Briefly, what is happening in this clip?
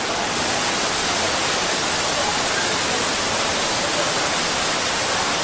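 Steady rushing of a waterfall, an even hiss with no rhythm.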